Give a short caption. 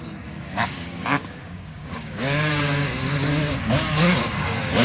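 Tom Morgan Racing YZ315 stroker two-stroke dirt bike engine revving hard, its pitch climbing and falling again and again as the throttle is opened and chopped, with short drops in between.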